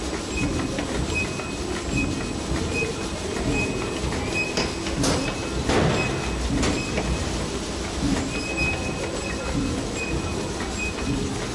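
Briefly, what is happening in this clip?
Automatic sugar cube forming machine and its mesh conveyor running, with a steady mechanical clatter that repeats in an even cycle.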